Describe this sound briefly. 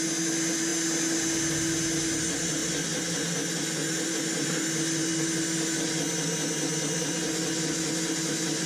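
Electric drill running steadily as it bores overhead into the Jeep's steel frame under heavy hand pressure.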